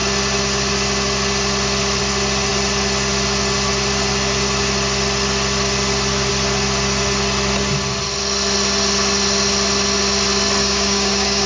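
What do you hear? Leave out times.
AL960B metal lathe running steadily while turning the outside of an aluminium flywheel blank.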